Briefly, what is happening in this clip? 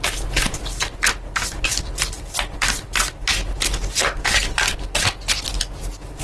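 A deck of tarot cards being shuffled by hand.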